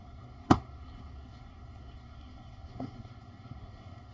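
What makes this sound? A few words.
wooden pole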